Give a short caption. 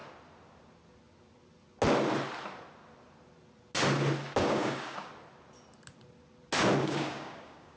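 Five .22 Magnum shots from a Taurus Tracker revolver.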